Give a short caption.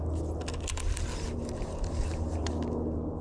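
Baitcasting reel being handled and reeled in after a cast: small clicks and ticks.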